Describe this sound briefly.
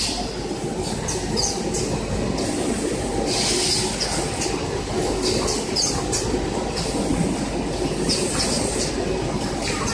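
Semi-automatic pet underpad packaging machine running: a steady mechanical rumble and clatter from its conveyor and bagging mechanism. A few short hisses cut through.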